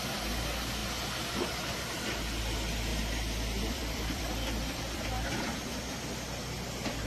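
Muddy landslide floodwater rushing loudly over rocks and debris, with a steady low rumble underneath.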